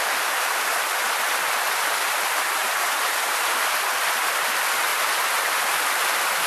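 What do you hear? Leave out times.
River water flowing over a submerged concrete road crossing and spilling off its edge in a small cascade: a steady rushing that grows gradually louder.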